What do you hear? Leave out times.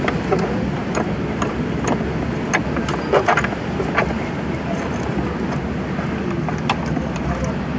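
Scattered small metal clicks and taps as a new car battery's terminal and hold-down clamp are handled and fitted into place, over a steady low background hum.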